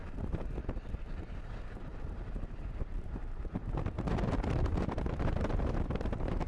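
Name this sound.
wind noise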